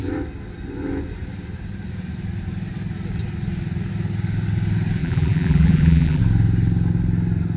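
Engine of a small utility cart running as it drives past, growing louder to a peak about six seconds in and then fading away.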